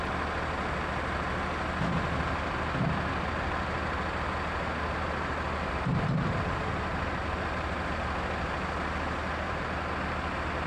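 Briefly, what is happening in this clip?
Diesel engines of a mobile crane and a wheel loader running at a steady low drone. A couple of dull knocks come past the midpoint.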